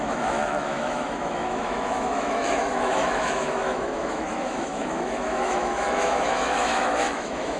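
Several NASCAR Cup stock cars' V8 engines running on pit road at once, their overlapping pitches shifting up and down as the cars pull in and out of their pit stalls.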